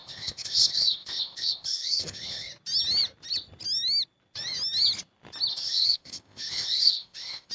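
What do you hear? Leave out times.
Sunbirds (sogon and konin, also called kolibri ninja) calling in an agitated way on a bird-lure recording: rapid, high-pitched chirps in fast runs, broken by short pauses.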